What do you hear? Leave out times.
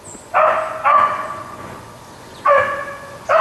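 A pack of beagles baying on a rabbit's track.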